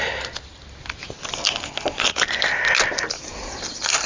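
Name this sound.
handling noise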